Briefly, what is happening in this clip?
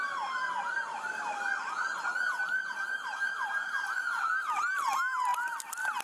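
Two emergency-vehicle sirens sounding at once.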